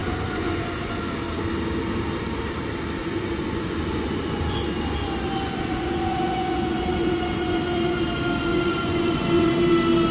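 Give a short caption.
Newag Impuls (45WEa) electric multiple unit pulling in alongside the platform and braking. Its motor whine falls steadily in pitch as it slows.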